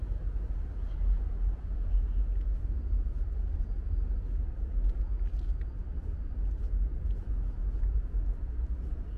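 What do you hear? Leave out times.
Wind buffeting the microphone: a loud, unsteady low rumble that carries on without a break.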